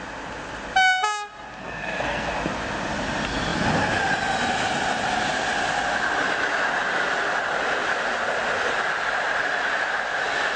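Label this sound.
train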